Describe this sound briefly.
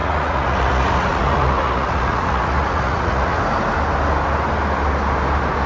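Dense city street traffic: a steady wash of many car engines and tyre noise with a low rumble underneath.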